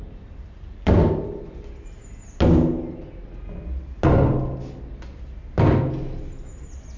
Rijeka, Riteh.uniri, Garage, DIN, Walking